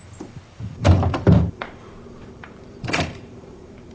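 A cabin door shutting, with two heavy thuds about a second in, followed near the end by a single sharp click.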